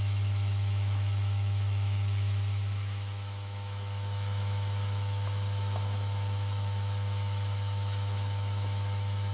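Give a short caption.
Electromagnetic vibratory bowl feeders running, loaded with plastic medical-device parts.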